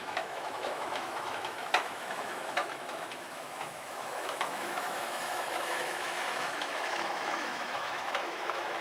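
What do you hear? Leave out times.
Model railway train running along the track: a steady rolling and motor noise with scattered light clicks.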